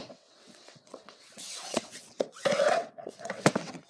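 Rustling and handling noise from a phone being moved about and set down, with a few sharp knocks.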